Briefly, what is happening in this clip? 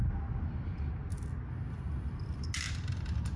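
Small metal tools and bolts clinking as they are handled.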